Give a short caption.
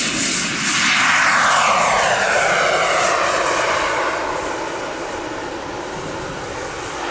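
Kerosene-burning model jet turbine in an RC T-45 Goshawk at takeoff power.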